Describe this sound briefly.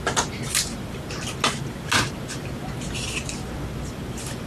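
Trading cards being handled on a desk: scattered faint clicks and taps.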